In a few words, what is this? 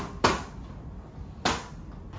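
mop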